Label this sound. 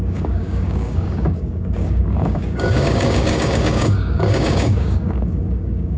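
sewing machine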